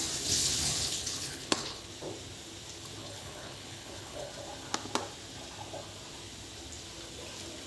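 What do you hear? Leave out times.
Metal fork clinking a few times against a ceramic plate while food is served.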